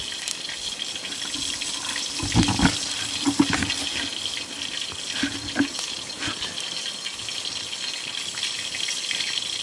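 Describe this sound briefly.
Open wood campfire burning.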